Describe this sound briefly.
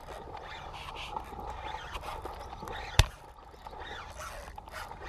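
Spinning reel in use through a cast and retrieve.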